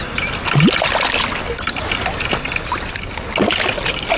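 Irregular water splashing and sloshing in the shallows as a hooked silver bream thrashes at the surface and a hand reaches into the water for it, with the loudest splashes about a second in and again near the end.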